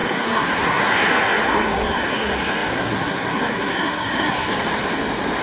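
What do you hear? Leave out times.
Eurocopter BK117 helicopter running on the ground with its main rotor turning, before takeoff. Its twin turbine engines give a steady whine with a high tone over the rushing rotor noise, swelling slightly in loudness a few times.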